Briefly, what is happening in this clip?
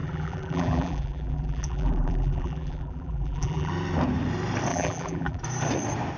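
2005 Subaru Forester XT's turbocharged flat-four revving up and down repeatedly while its tyres spin and churn through deep snow, working the car free from a deep hole.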